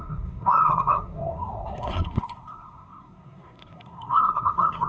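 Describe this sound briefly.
Zebra dove (perkutut) cooing.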